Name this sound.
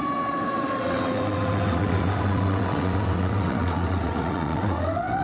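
fire engine siren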